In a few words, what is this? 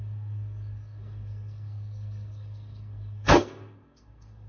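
pistol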